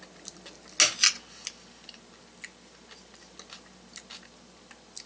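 A fork clinking and tapping against a plate while eating, with two louder clinks about half a second in and scattered light clicks after, over a faint steady hum.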